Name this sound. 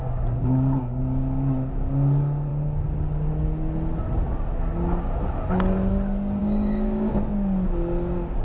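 car engine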